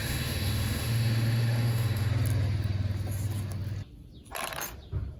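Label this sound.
metal parts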